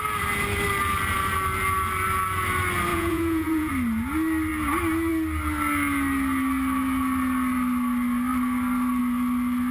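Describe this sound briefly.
Yamaha YZF-R6 inline-four engine heard onboard at speed: revs hold.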